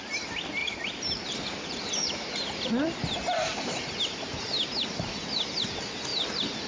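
Chickens clucking and squawking as they are chased across a yard, with a few louder calls about halfway through. Many short, high chirps carry on throughout.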